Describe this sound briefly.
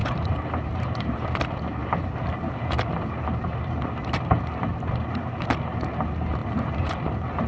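Inside a running dishwasher: the wash pump hums while water sprays from the rotating spray arm and splashes on the tub and rack.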